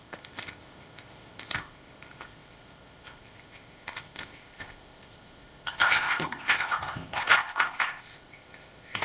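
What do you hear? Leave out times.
Large hollow plastic Mega Bloks First Builders bricks clacking and clicking irregularly as they are picked up, pressed together and set down.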